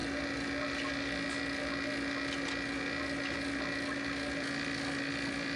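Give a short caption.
Vacuum pump running steadily, pulling a vacuum on a reach-in cooler's refrigeration circuit through the gauge hoses and a valve core removal tool.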